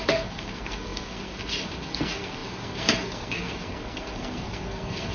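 Chicken wings being turned over by hand in a nonstick air fryer basket, making a few soft, scattered taps and clicks against the basket, the loudest about two and a half seconds in.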